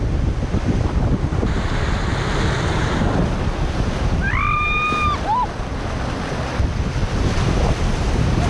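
Rushing, churning water of a trimaran's wake and waves breaking past the hull while sailing fast, with heavy wind noise buffeting the microphone. A short high-pitched cry rings out about four and a half seconds in.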